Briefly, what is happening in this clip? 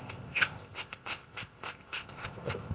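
Chewing and crunching of raw cucumber.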